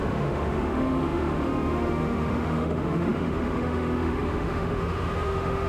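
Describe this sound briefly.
A racing kart's 6.5 hp GX200 single-cylinder four-stroke engine running hard, heard onboard.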